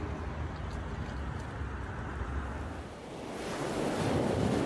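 Wind rumbling on the microphone. About three seconds in it gives way to a louder rush of ocean water and wind.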